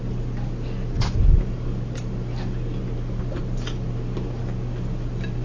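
Eating at a table: scattered light clicks of a fork tapping against a bowl and plate, with a thud about a second in, over a steady low hum.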